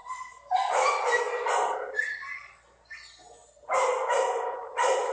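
Dogs barking repeatedly in a kennel. There is a run of loud barks about a second in, a quieter spell around the middle, and more loud barks from about four seconds in.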